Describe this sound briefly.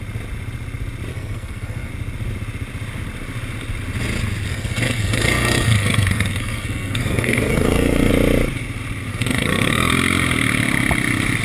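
Quad bike engine idling with a steady low hum.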